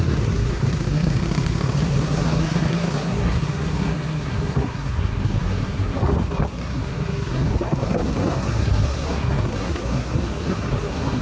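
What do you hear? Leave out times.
A motorcycle engine running while riding along a street, its hum mixed with road and wind noise, with a few brief thumps along the way.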